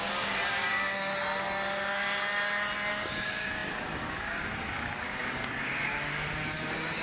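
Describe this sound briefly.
Several 125cc six-speed racing kart engines, two-stroke shifter engines, running hard at once as the karts lap the track. Their notes climb, drop and climb again as the karts accelerate, shift and slow for the corners.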